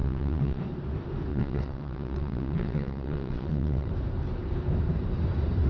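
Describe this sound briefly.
Electric commuter train running on the rails, heard from inside the car: a steady low rumble of wheels and running gear with occasional light knocks.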